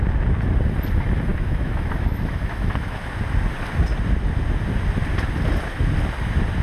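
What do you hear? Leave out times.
Wind buffeting the microphone of a body-mounted action camera on a fast mountain-bike descent, with the Specialized Enduro's tyres rolling over dirt and gravel and the bike rattling in short, frequent clicks.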